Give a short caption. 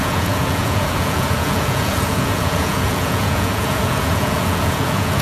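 Steady low rumbling noise of a stovetop in use while a pan of pork ribs braises in cola, with no distinct bubbling or clatter standing out.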